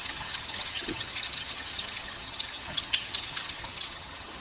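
Chopped garlic, curry leaves and whole dried red chillies sizzling in hot oil in a nonstick pan as a silicone spatula stirs them, with scattered small crackles: a tadka being fried.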